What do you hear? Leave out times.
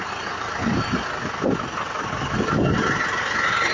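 Truck crane's engine running steadily.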